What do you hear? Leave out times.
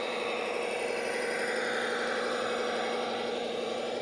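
Radio-controlled scale model Komatsu HD405 dump truck driving, a steady mechanical drone with an engine-like pulse.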